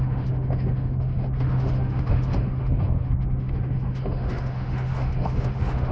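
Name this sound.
wind and water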